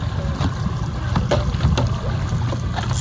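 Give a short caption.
Fishing boat's engine running at trolling speed, a steady low rumble, with a few light knocks scattered through it.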